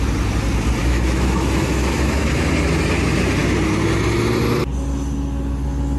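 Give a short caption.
Heavy diesel engines running hard as a Tata tipper truck stuck in soft fly ash is worked free.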